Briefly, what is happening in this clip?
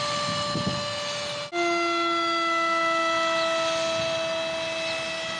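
Electric RC plane in flight: the Grayson Super Megajet v2 brushless motor on 3S and its 6x4 prop give a steady high whine.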